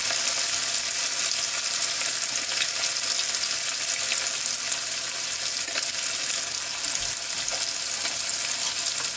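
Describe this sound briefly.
Starch-and-flour-coated chicken pieces deep-frying in hot oil in a pan.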